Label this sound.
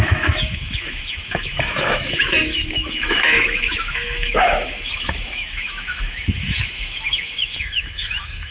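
birds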